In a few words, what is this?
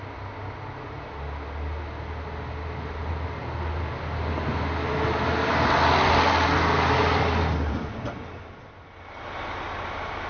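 diesel train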